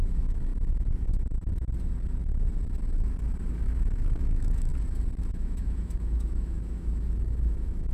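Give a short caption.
Car driving at low, steady speed, heard from inside the cabin: a heavy, continuous low rumble of engine and tyres on a rough road.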